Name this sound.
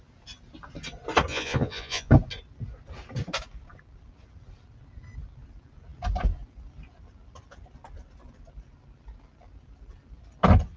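handling noise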